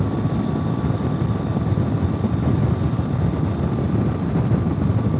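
Ural motorcycle on the move at road speed: its flat-twin engine running steadily under a dense, even rush of riding noise.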